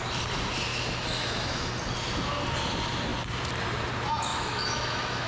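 Basketball dribbled on an indoor court, with indistinct players' voices echoing in the large hall, a few short high squeaks and a steady low hum underneath.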